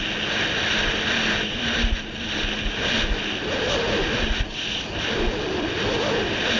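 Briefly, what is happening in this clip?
Yamaha jet ski engine running hard at speed, a steady high drone mixed with rushing water and spray.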